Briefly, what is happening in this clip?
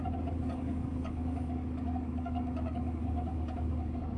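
Truck engine running steadily on the road.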